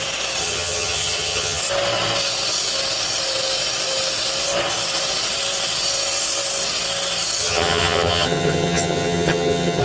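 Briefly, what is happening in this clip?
A small bench belt sander with a narrow belt runs with a steady hum. Wood is pressed against the moving belt and sanded.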